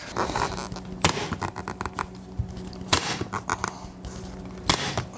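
Staple gun firing three times, sharp snaps about two seconds apart, driving staples through a vinyl seat cover into a plywood seat board, with rustling of the vinyl as it is pulled tight between shots.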